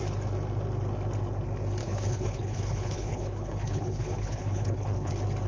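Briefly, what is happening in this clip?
Compost-extract bubbler running: an electric air pump's steady low hum with air bubbles churning the water in a plastic drum, as compost is tipped into the aerated water.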